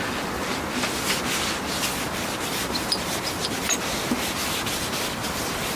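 Paper towel rubbing and buffing dried clarifying compound off a hazy plastic headlight lens: a steady scratchy wiping sound, with two short sharp ticks a little past halfway.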